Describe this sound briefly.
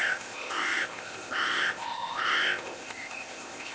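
Wild geese in a feeding flock calling.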